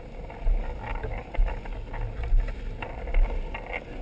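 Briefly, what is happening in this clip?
Longboard wheels rolling over rough asphalt, a steady rushing noise with wind buffeting the microphone in gusts.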